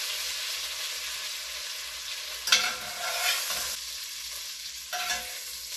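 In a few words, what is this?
frying meat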